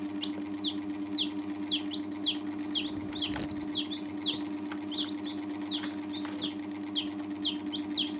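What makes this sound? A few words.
chick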